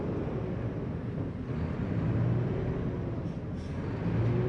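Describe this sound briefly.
Diesel engine of a Mack McNeilus garbage truck heard from inside the cab, running with its pitch rising and falling several times as the truck maneuvers.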